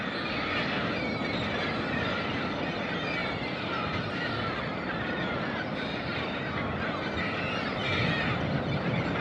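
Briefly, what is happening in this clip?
Ocean surf washing steadily on a beach, under the constant calling of a large flock of seabirds.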